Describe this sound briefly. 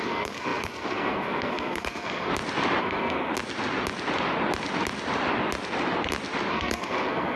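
Aerial fireworks shells bursting overhead.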